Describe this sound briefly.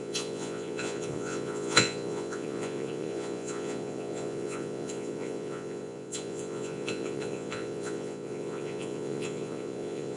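A metal spoon and chopsticks clink and scrape against a soup bowl while someone eats noodle soup. The clicks are scattered and irregular.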